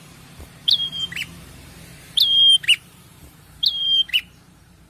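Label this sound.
tailorbird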